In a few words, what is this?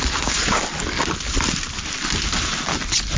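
leaf litter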